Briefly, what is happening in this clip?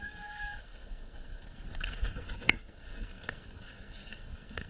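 Mountain bike riding down dirt singletrack: tyres on dirt with the bike rattling over bumps, and wind on the microphone.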